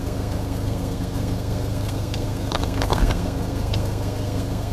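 A steady low engine hum with a few light clicks about three seconds in.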